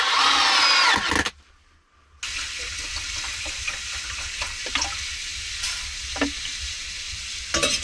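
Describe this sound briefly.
Hand tool working wooden boards.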